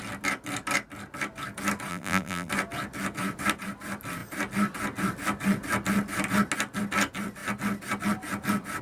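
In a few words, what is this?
hand saw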